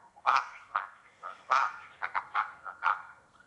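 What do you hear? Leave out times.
Speech only: a person talking in quick syllables after a brief pause, the voice thin with little bass.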